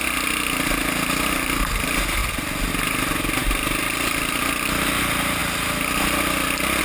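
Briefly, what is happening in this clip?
Dirt bike engine heard from the rider's seat, accelerating and easing off again and again as it rides the trail, its pitch rising and falling.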